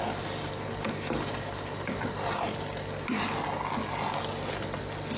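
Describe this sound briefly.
Wooden spatula stirring and tossing sauced noodles in a nonstick pot on the stove: soft scrapes against the pot and wet squelches at irregular intervals, over a steady low hum.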